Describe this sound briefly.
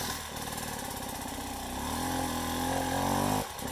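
Two-stroke enduro dirt bike engine revving in repeated short bursts, the revs rising and falling irregularly as it is worked up a steep rocky climb. The loudest, longest run of revving comes near the three-quarter mark.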